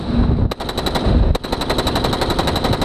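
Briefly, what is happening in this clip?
Mark 38 25 mm deck gun on a guided-missile destroyer firing: a single shot.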